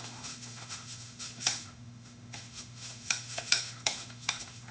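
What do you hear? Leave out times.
White plastic spatula stirring an oat, brown sugar and melted margarine mixture in a Pyrex glass measuring cup: a grainy scraping with a few sharp taps of the spatula against the glass.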